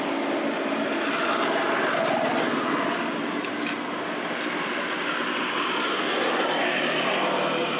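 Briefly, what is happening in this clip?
Engine noise of passing motor vehicles, swelling and fading several times.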